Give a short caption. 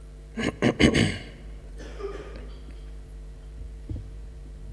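Steady low electrical hum from the sound system.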